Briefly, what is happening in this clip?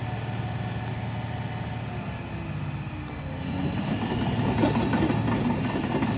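John Deere 850K crawler dozer's diesel engine running steadily.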